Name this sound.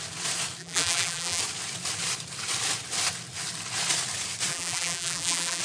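tissue paper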